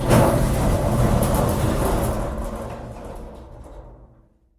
Sound effects > Objects / House appliances
Elevator arrive
Vintage elevator arriving with mechanical groan and door shudder, recorded in an old residential building. This is a demo from the full "Apartment Foley Sound Pack Vol. 1", which contains 60 core sounds and over 300 variations. Perfect for any project genre.
arrival, building, door, elevator, industrial, mechanical